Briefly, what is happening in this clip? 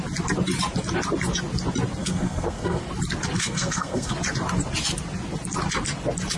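Close-miked eating of dumplings in spicy soup: wet slurps from a spoon, chewing and lip smacks, a quick, irregular run of small clicks, over a faint low hum.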